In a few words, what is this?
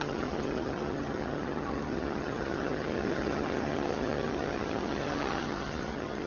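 ocean waves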